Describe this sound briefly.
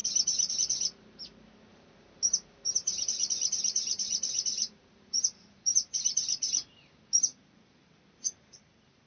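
Male olive-backed sunbird singing.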